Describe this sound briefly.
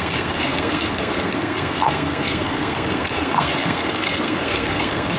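A spoon stirring prawn masala in a small pot: a handful of faint, light clicks as it touches the pot, over a low steady hiss.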